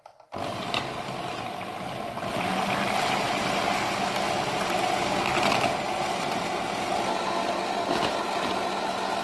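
Electric hand mixer running steadily, its twin wire beaters whipping plant-based cream in a plastic jug until it thickens; the motor starts about half a second in, with a few brief clicks near the middle.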